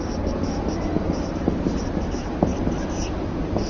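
Felt-tip marker writing on a whiteboard: a run of short, faint squeaky strokes as letters are written, with a louder, longer stroke near the end.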